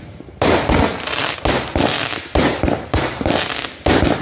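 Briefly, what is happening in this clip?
Aerial fireworks going off in quick succession.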